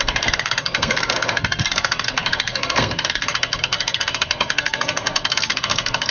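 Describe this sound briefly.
Hand-cranked winch on a hay unroller being wound steadily, its ratchet pawl clicking rapidly as the cable draws a round hay bale up into the frame.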